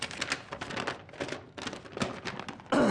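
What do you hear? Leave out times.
Rapid, irregular crackling clicks of a sheet of paper being handled and unfolded, ending in a loud, short downward swoosh.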